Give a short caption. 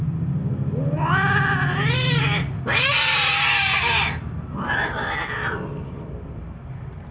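Cats mating, the Siamese female yowling.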